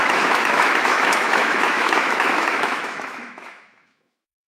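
Audience applauding, a dense patter of many claps that fades out about three and a half seconds in.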